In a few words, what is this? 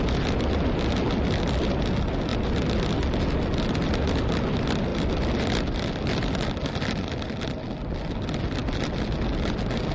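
wind noise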